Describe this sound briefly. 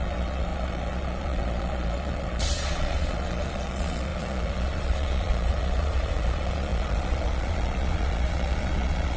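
Heavy diesel engine noise from forward-moving aggregate spreaders (chip-seal gravel spreaders), running steadily with a strong low hum.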